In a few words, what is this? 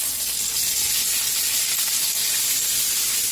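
frying vegetables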